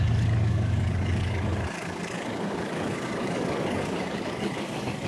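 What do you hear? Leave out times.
Toy trains running on plastic track.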